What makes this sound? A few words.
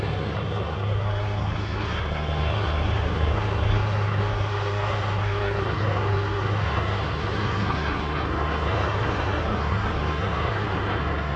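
paramotor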